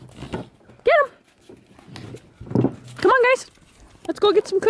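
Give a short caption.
A dog's short yips and barks during play, each call rising and falling in pitch, with a run of longer, wavering calls late on.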